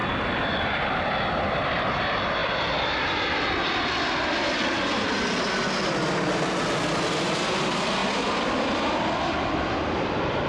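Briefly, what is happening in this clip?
Boeing 757 jet airliner on final approach with gear down.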